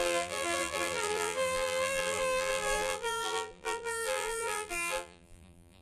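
Telolet bus horn: several horn tones sounding together and changing pitch in steps to play a short tune. About three seconds in it breaks into separate short blasts, then stops about two seconds later.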